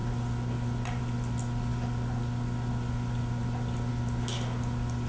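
Steady low electrical hum with room hiss, broken by two faint clicks, about half a second in and again near the end.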